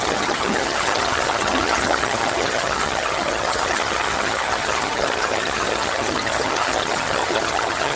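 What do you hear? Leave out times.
The Spree river's water rushing steadily.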